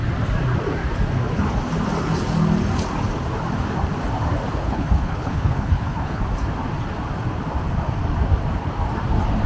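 City street ambience: a steady low rumble of traffic, with wind buffeting the microphone.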